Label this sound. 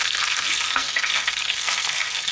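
sizzling meat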